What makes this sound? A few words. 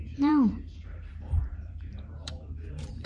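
child voice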